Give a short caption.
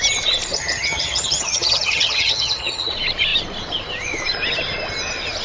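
Birdsong from a recorded soundscape: many birds chirping and twittering.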